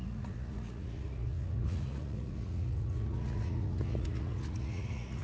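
Steady low mechanical hum, with a faint click or two in the second half.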